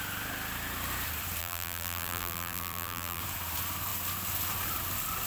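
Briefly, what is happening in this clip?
Small vehicle engine running steadily as the vehicle drives through shallow floodwater over a road, with a low hum and a whine that rises and falls a few times, over a constant rush of water and tyre noise.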